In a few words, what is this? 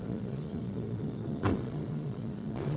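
engine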